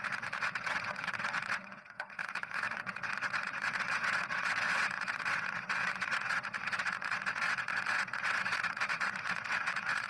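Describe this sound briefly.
Steady rushing noise of a bicycle ride picked up by a handlebar-mounted camera: wind and road vibration on the microphone.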